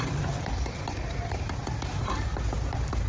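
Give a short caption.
Cleaver chopping small fish on a thick round wooden chopping block.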